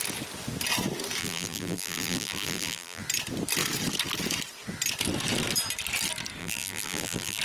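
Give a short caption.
A long metal ladle stirring clams in their shells in a large metal pot: the shells clatter and the ladle clicks and scrapes against the pot, in rapid uneven clicks.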